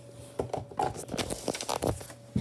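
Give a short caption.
Handling noise at a desk.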